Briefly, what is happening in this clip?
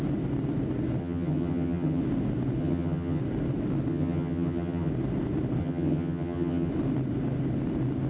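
Steady, loud cabin drone of a Boeing 757-300 in flight: engine and airflow noise heard inside the cabin at a window seat over the wing.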